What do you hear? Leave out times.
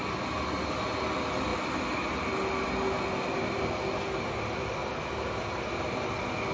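Steady background rumble and hiss with a faint hum running through it, unbroken and fairly loud.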